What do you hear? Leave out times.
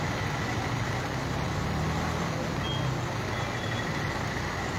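Steady rushing of a flooded river and heavy rain.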